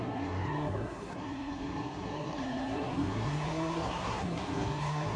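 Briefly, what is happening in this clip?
Lamborghini Aventador S's V12 engine accelerating hard through the gears: the pitch climbs steadily, drops at each quick upshift and climbs again, several times over.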